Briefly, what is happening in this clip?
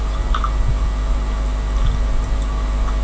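Keys tapped on a computer keyboard in a scattered, irregular run of clicks.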